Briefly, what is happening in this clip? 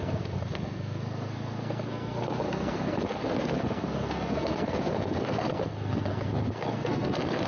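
Motorcycle engine running steadily while riding over a rough, potholed lane, with wind on the microphone and scattered knocks from the bumpy surface.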